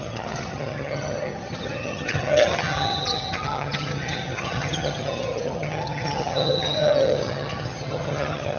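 Echoing sports-hall ambience on a volleyball court: athletic shoes squeak against the court floor, with scattered voices of players and spectators.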